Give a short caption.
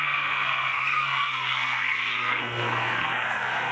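Cars passing close one after another through a tight corner, engines running loud under load, with tyre squeal.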